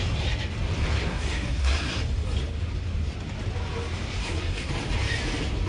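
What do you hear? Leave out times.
Loaded coal cars of a freight train rolling past close by: a steady rumble of wheels on rail, with a few sharp clicks as wheels cross rail joints.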